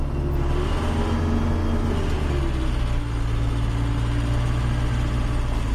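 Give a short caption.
Case 580 Super K backhoe's diesel engine heard from inside the cab, its speed rising and falling several times as the loader pushes snow. Short knocks and clanks come from the machine now and then.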